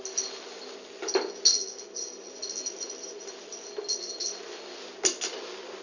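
Small bell on a cat toy jingling in short, repeated shakes as a cat plays with it, with a couple of sharp knocks, one about one and a half seconds in and a louder one near the end, over a steady low hum.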